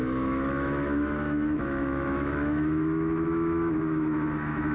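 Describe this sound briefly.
Kawasaki Ninja 400's parallel-twin engine at racing revs, heard from onboard the bike.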